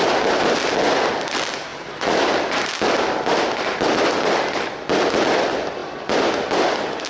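Fireworks and firecrackers going off in a dense barrage: a sudden bang every half second to a second, each trailing off into crackling.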